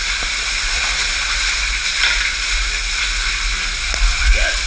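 Low rumble of a body-worn camera being jostled while its wearer moves, over a faint wash of flowing water, with one sharp click about four seconds in.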